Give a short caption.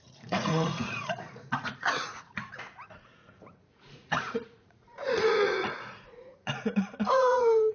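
A man retching and coughing over a sink, vomiting after the cinnamon challenge.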